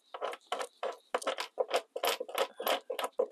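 Quick, irregular clicks and clinks of small metal hardware being handled and fitted at the base of a porcelain RV toilet.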